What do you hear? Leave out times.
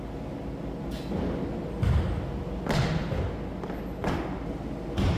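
Barbell and bumper plates thudding and clanking on a rubber lifting platform: about ten separate impacts at irregular gaps.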